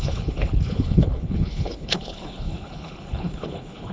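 Wind rumbling on the microphone while a baitcasting reel is cranked, with light clicks throughout and one sharper tick about two seconds in. The rumble eases after the first second or so.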